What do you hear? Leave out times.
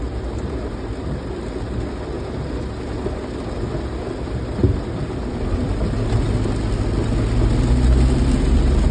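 Inside a car's cabin while driving in the rain: a steady low rumble of engine and road noise, with a light hiss of rain on the car. The engine hum swells and eases a few times.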